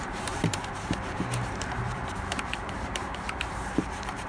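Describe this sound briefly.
Microfiber towel wiping polish residue off glossy piano-black plastic console trim.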